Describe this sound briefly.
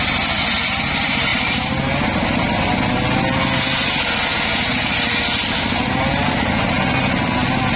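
Homemade engine-driven circular saw bench running steadily and ripping acacia planks.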